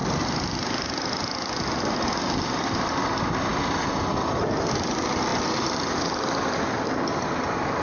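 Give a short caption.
Steady rumble and noise of a moving vehicle, running evenly without a break.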